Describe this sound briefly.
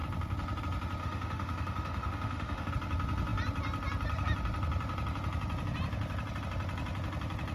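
Two-wheel power tiller's single-cylinder diesel engine running steadily under load while ploughing a paddy field.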